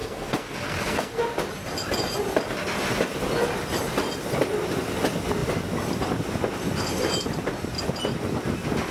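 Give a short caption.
Steam locomotive No. 90, a Baldwin 2-10-0, running along the line with a steady rumble and the wheels clacking over the rail joints.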